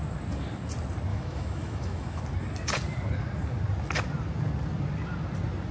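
Outdoor park ambience: a steady low rumble with two sharp clicks, about two and a half seconds in and again a second later.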